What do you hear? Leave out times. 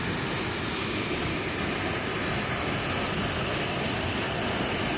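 River waterfall and rapids: a loud, steady rush of churning white water.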